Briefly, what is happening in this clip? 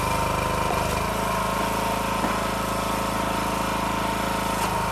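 Timberwolf TW-5 commercial log splitter's small gasoline engine running steadily.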